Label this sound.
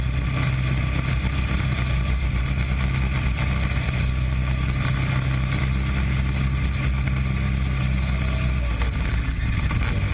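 race car engine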